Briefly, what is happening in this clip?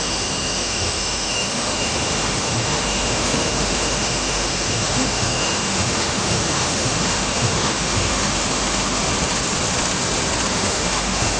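1988 Lemo Intermat 1350 ST M2 bag-making machine running along with its edge-trim vacuum suction: a steady, loud rushing hiss with a faint high whistle.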